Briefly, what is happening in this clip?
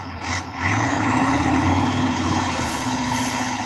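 Diesel engine of an off-road trial truck working over a dirt mound.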